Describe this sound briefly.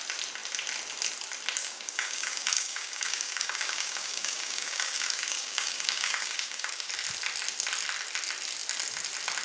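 Steady rain falling on open ground, an even hiss made of countless small drop impacts, mixed with water pouring from a roof edge and splashing onto wet sand.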